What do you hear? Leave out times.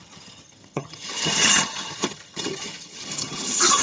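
Rubbing and rustling of cardboard boxes and tissue paper being handled, in several rough bursts.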